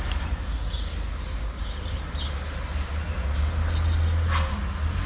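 Low, uneven rumble of wind on the microphone, broken by a couple of sharp clicks near the start and a quick run of short clicks about three and a half seconds in, made by hand to call a stray kitten over.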